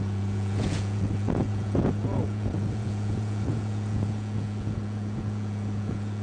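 A 2-litre Triumph Vitesse straight-six engine running at a steady cruise, heard from the open cockpit of a roadster. A brief hiss comes about half a second in.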